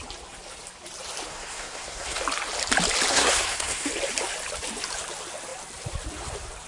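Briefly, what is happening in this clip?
Small sea waves lapping against and washing over low shoreline reef rocks, with crackling and trickling as the water spills and drains between them.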